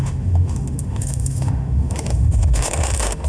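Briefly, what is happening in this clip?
Crunchy rolled corn chips being chewed, with scattered crunches and a chip bag rustling now and then, over a steady low rumble.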